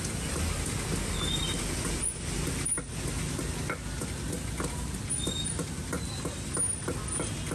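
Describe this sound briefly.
Busy street ambience: a steady low rumble of traffic with frequent sharp clicks and knocks, and a few brief high chirps.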